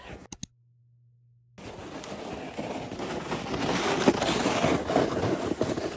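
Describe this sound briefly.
Plastic saucer sled sliding down a packed snow slope.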